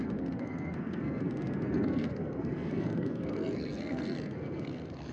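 Steady wind rushing over the microphone on open water, with the lap of choppy water around the kayak.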